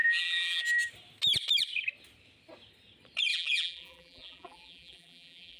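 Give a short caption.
Caged Indian ringneck parrots calling.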